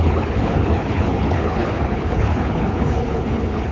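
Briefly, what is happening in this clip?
Keikyu 600 series train's Mitsubishi GTO-VVVF inverter and traction motors heard from inside the car, with rumble of the wheels on the rail in a tunnel. A faint whining tone slowly falls in pitch and the overall sound gradually gets quieter as the train slows for a station.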